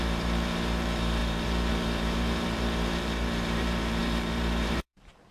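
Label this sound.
bench grinder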